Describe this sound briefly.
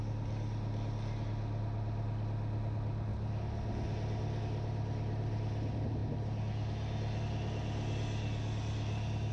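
Diesel engine of a winch-equipped logging machine running steadily, heard from the operator's seat.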